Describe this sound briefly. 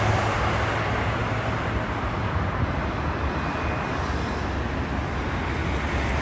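Jet airliner engine noise on landing approach, a rumble fading away after the aircraft has passed overhead.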